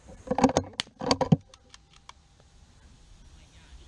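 The bolt of a bolt-action .22 rimfire rifle being worked, heard close up: two quick bursts of sharp metallic clicks about half a second apart, followed by a few faint ticks.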